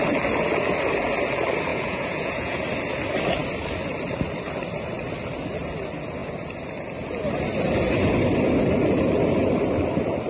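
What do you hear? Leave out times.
Ocean surf breaking on rocks and washing up a cobble beach.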